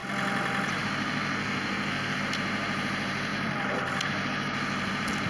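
Backhoe engine idling steadily, with one sharp click about four seconds in.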